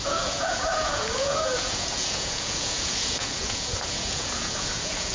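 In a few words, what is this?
rooster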